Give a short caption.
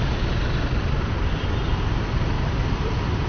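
Road traffic on a wet street, with a minibus engine running close by as it moves slowly along. Steady low rumble and tyre hiss with no sudden events.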